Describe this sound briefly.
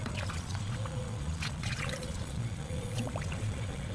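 Small trickling and lapping sounds of shallow pond water with scattered light splashes and clicks, stirred by a dog wading with her muzzle at the surface and a mallard hen pecking at floating bread beside her. A steady low hum sits underneath.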